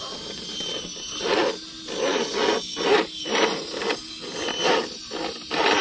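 1/10 scale SCX10-based RC crawler's brushless motor and geared drivetrain whirring in repeated short throttle bursts, about one or two a second, as it crawls over rough off-road ground.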